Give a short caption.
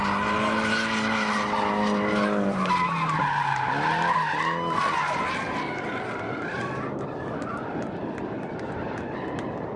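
Drift cars' engines revving up and down hard while their tires squeal and skid through the slides.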